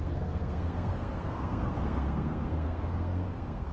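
A van's engine running close by, a steady low hum, with street noise of traffic on wet cobblestones; it cuts off abruptly near the end.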